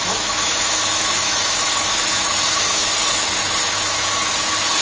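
Steady hiss of a hose nozzle spraying a fine water mist over straw beds.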